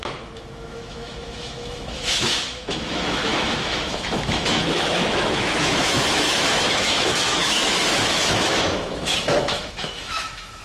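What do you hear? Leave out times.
Metal roll-up shutter door being raised.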